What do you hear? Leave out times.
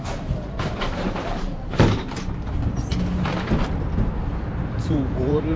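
Fast-food restaurant counter ambience.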